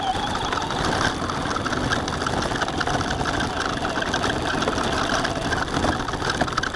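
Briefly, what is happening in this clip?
Slash RC short-course truck heard from a camera mounted on it: its motor and gears whine, rising and falling in pitch as it speeds up and slows, over a constant crunching of tyres on gravel and ground.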